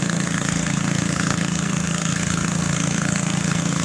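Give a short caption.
Small garden tractor engine running hard and steady under load while dragging a weight transfer sled in a pull.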